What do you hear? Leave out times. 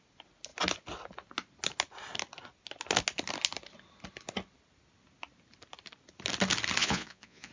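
Clear plastic bags around plastic model-kit sprues crinkling as they are handled, in short crackly bursts with pauses between them.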